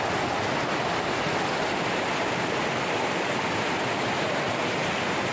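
Steady rush of river water spilling over small cascades and rocks.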